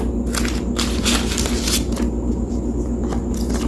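Thin clear plastic card sleeve crinkling in a run of quick crackles as a gold-plated framed trading card is slid out of it, fading to a few faint rustles after about two seconds.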